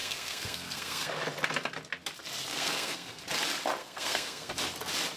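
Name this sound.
ice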